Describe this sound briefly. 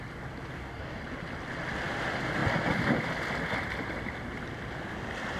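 Small sea waves washing in over rocks and pebbles at the water's edge.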